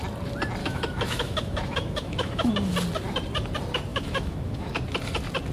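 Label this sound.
bird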